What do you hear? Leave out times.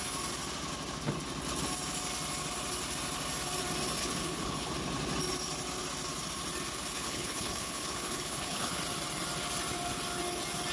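Homemade bandsaw mill running and ripping long, narrow acacia strips, the blade cutting through the wood over a steady machine noise.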